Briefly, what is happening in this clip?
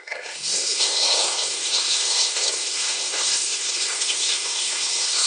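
Water running from a tap into a sink while hands are washed under it.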